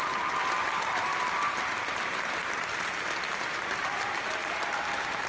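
Audience applauding steadily after a choral piece, with a few voices cheering over the clapping at the start and again near the end.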